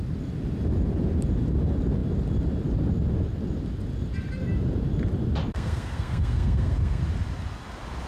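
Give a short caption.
Wind buffeting the microphone: a low rumble that rises and falls in gusts.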